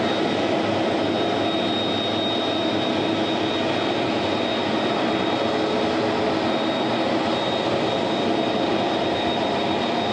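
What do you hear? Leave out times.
Airbus A330 airliner's two jet engines running at taxi idle as it rolls in slowly. The sound is a steady, loud whine over a broad rush, unchanging throughout.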